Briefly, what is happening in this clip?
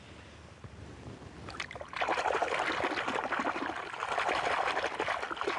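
Water splashing and sloshing as a hand sweeps through foamy, muddy water.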